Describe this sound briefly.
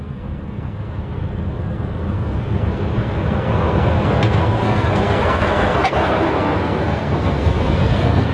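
MÁV class M41 diesel-hydraulic locomotive approaching with a passenger train.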